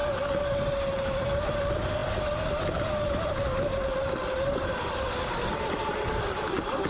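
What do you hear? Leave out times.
Sur-Ron X electric dirt bike's motor and drivetrain whining steadily while riding along a dirt single track, the pitch wavering slightly with the throttle. A rough low rumble runs underneath.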